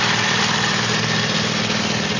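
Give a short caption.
Vehicle engine running steadily with a low hum.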